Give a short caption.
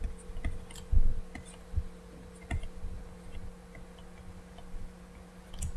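Stylus on a pen-tablet or touchscreen while handwriting: irregular light clicks and taps as strokes are made, with a faint steady hum underneath.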